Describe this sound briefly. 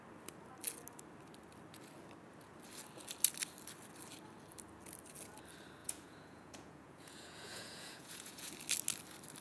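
Scattered light clicks and taps of kitchen handling.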